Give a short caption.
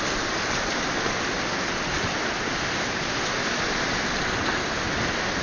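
Steady rush of the Thompson River's whitewater rapids, close around an open canoe running through breaking waves.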